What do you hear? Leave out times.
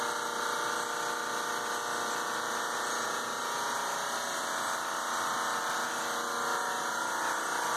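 Large commercial air-conditioning equipment running: a steady, even drone made of several held tones over a noisy hum.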